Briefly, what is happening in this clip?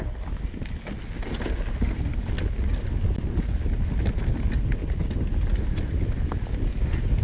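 Riding noise from an Orange P7 steel hardtail mountain bike descending a dirt forest trail: tyres rolling over dirt and roots, with constant rattles and knocks from the bike and a low wind rumble on the microphone.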